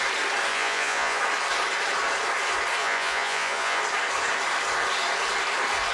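Audience applauding: the clapping breaks out suddenly and holds steady and loud.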